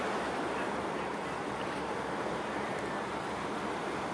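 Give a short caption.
Boat under way at sea: a steady rush of water and wind on the microphone over a low, evenly pulsing engine rumble.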